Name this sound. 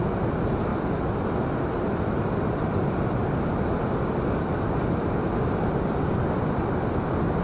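wind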